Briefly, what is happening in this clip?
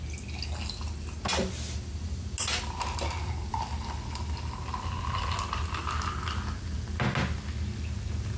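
Cola poured from a can into a glass of ice, fizzing, the pitch of the pour rising slowly as the glass fills. A few sharp clinks and knocks.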